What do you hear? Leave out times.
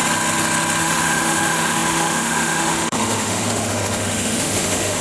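The lowboy trailer's onboard engine runs steadily.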